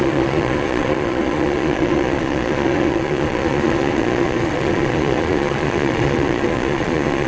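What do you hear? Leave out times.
Jet engine noise heard inside the cabin of a McDonnell Douglas DC-9-51 on its takeoff roll.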